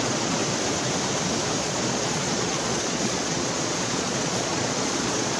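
Fast mountain stream rushing over rocks under high water pressure: a steady, even noise of white water.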